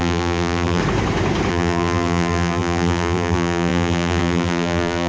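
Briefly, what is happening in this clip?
Soybean thresher running steadily as dried soybean plants are fed into it: a continuous, even mechanical din of the threshing drum and blower.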